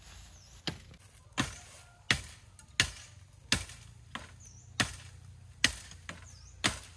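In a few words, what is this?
chopping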